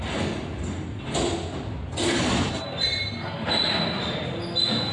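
Metal chandelier frame being handled and fitted against the ceiling: irregular scraping and rustling, joined from about three seconds in by a thin, steady high-pitched squeal of metal rubbing on metal.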